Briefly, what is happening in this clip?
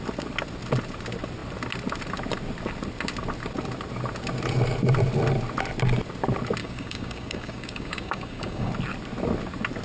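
Underwater ambience heard through a diving camera: a low hiss with scattered sharp clicks and crackles all through, and a few muffled low rumbles.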